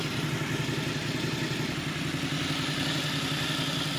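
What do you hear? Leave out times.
1988 Honda VFR750 RC24's 748 cc V4 engine idling steadily while its four carburettors are vacuum-synchronised and the idle mixtures adjusted.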